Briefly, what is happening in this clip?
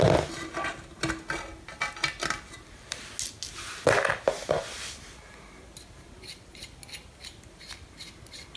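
Wire cutters snipping through the insulated wires of a transformer's old fuse holder.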